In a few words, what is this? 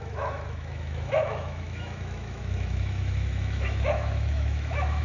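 dog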